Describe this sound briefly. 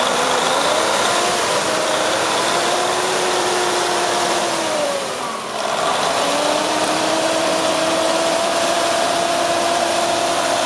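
Cummins N14 inline-six turbodiesel in a Volvo VN770, running with the hood open, a steady diesel idle.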